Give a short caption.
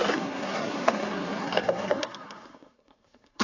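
Food processor motor running steadily while red cabbage is pushed down the feed tube onto the shredding disc, with two louder stretches of chopping noise as the pieces are fed through.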